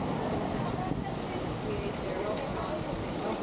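Street traffic: cars driving past close by on a cobbled street, a steady low rumble, with passers-by talking faintly in the background.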